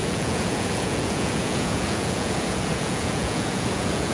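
Small Himalayan river in monsoon flow rushing over rocks: a steady, even rush of water.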